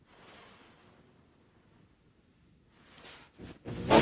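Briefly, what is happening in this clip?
A few sharp clicks.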